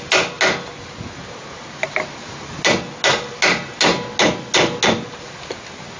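Hammer blows on a Kent Moore J-23771 axle seal installer, driving a new axle shaft seal into the end of a Ford 7.5-inch rear axle housing. Sharp metallic strikes about three a second: four, a pause with two light taps, then a run of seven, with two faint taps near the end as the seal seats.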